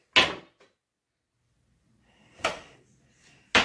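Three sharp bangs, a loud one about half a second in, a quieter one a couple of seconds later and another loud one near the end.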